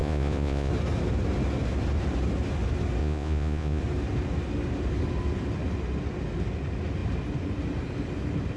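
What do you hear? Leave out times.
Long heritage passenger train rolling past on the track beside the platform.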